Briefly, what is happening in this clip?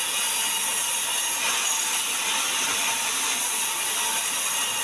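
Sawmill band saw cutting lengthwise through a hand-fed log: a steady, continuous hiss of the blade in the wood, with a few faint knocks from the log on the table.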